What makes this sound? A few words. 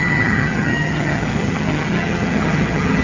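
rooster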